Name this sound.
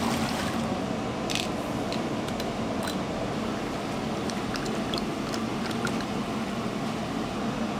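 tap water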